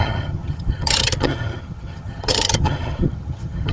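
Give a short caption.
Hand ratchet with a socket and extension turning a rear leaf-spring U-bolt nut.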